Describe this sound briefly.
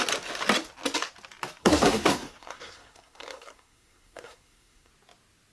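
A cardboard shipping box being opened by hand.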